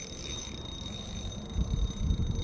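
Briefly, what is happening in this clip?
Water moving around a kayak on a river.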